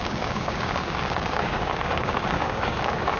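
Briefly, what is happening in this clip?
Steady rush of wind and road noise from a moving vehicle, with wind buffeting the microphone, heaviest in the low end.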